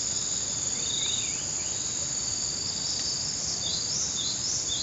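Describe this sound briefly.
Steady high-pitched chorus of insects.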